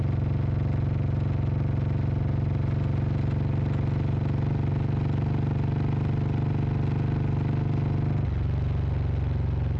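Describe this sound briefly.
Vintage single-cylinder motorcycle engine running steadily under way, loud and close.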